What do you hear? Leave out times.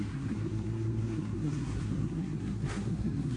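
Lifted Chevy Silverado Z71 pickup on Interco Bogger mud tires crawling slowly along a leaf-covered dirt trail, its engine running steadily at low speed with a deep rumble. The tires rolling over dry leaves add a crackling noise.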